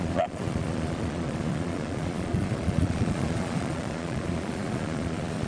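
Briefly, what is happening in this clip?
Shetland sheepdog barking.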